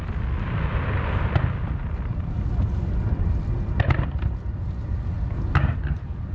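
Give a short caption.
Aerial fireworks display.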